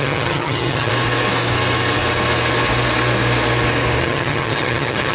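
Drill press running with a steady motor hum while its twist bit bores into a wooden board. It is drilling an overlapping hole to shift a misdrilled countersunk screw hole over a couple of millimetres.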